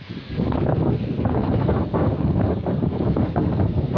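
Wind buffeting the microphone: a loud, gusty rumble that rises and falls irregularly.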